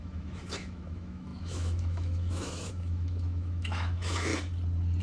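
Hot and sour noodles being slurped from a cup in several noisy slurps, about a half, one and a half and three and a half seconds in, over a steady low hum.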